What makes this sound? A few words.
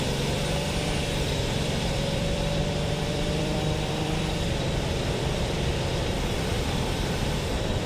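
car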